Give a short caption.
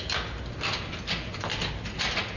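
A key rattling and clicking in an apartment door lock, in repeated bursts of sharp metallic clicks with short pauses between them. The key won't open the door because the inner lock has been bolted from inside.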